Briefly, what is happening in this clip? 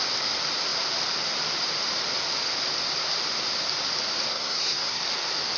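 Steady rain falling on a pond, drops pattering on the water and lily pads in an even hiss.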